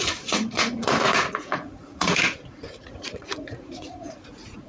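Hand scraping and rubbing strokes from cleaning a part of a rechargeable emergency light, with one louder scrape a little over two seconds in, then faint clicks of handling.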